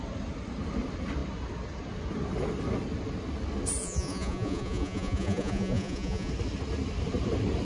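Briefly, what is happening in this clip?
A Metro Trains Melbourne HCMT electric train running through the station without stopping. Its steady low wheel-and-rail running noise grows louder as it comes close and eases as it draws away.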